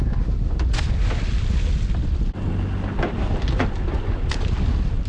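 Wind buffeting the microphone on a small open boat at sea, with the rush of water alongside. Several short, sharp clicks and knocks from gear being handled cut through it.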